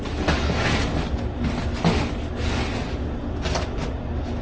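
Takeout food packaging being handled and opened on a table: plastic rustling, with a sharp click or knock about half a second in and another, louder one about two seconds in.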